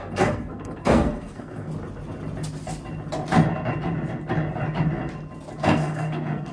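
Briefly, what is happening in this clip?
Stamped stainless-steel sheet scrap rattling and clattering as it is handled.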